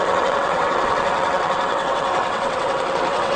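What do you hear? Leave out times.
Model diesel locomotives running on the layout's track: a steady mechanical whir of electric motors and gearing with wheel noise, holding an even pitch and level throughout.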